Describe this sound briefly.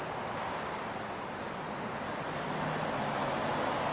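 Boeing 777F freighter's two GE90 turbofan engines running at taxi power as the jet rolls past.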